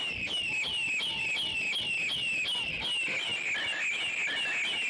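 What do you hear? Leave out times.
Loud warbling alarm-like tone, a rapid run of short falling high chirps repeating without a break, over crowd noise.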